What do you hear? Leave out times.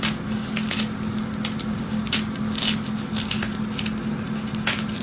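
Blocks of fresh gym chalk crushed in the hands, with a steady run of crunching, cracking and crumbling as chunks break apart. The chalk is very hard. A steady low hum runs underneath.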